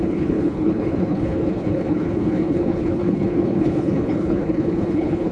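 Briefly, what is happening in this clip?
Boeing 737-800 jet engines running at low taxi thrust: a steady drone with a held low tone, and a few brief clicks.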